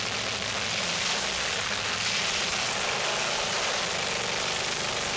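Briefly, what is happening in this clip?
Ford flathead V8 running steadily at idle, loud through open exhaust headers, on its test fire.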